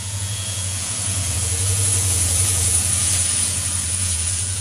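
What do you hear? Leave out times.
EMD WDP4D diesel-electric locomotive with its 16-cylinder two-stroke engine approaching and passing at speed at the head of an express train.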